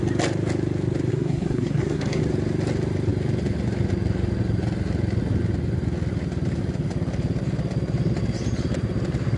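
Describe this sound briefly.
Motorcycle engine running steadily while riding, heard from on the bike, its low drone shifting slightly in pitch with the throttle, mixed with road and wind noise.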